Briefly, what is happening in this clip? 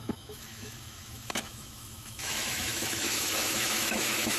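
Marinated chicken wings sizzling as they brown in a hot non-stick frying pan, with sharp clicks of tongs against the pan.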